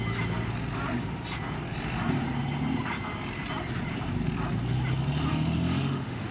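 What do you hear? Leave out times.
Wheel loader's diesel engine revving up and down again and again as it lifts and tips buckets of soil, with a dump truck's diesel engine running alongside.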